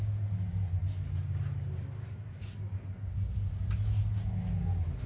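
A steady low rumble, loud and even throughout, with a couple of faint clicks partway through.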